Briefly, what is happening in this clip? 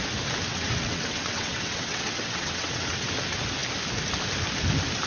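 Steady rain falling.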